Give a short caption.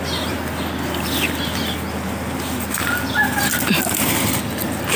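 Leafy lead tree branches being handled, giving a few sharp snaps and rustles over a faint steady hum. The loudest snap.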